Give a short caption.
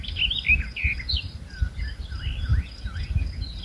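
Birds chirping and singing, many short calls overlapping, over a steady high pulsing trill.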